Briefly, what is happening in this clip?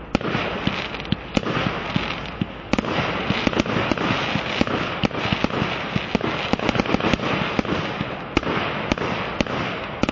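Fireworks cake (63 shots, 25 and 45 mm) firing.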